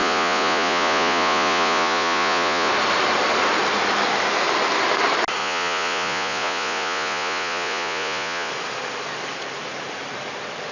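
Tractor engine running under a steady hiss as the tractor works through shallow water and mud. The sound breaks off abruptly about five and a half seconds in and carries on a little quieter, slowly fading.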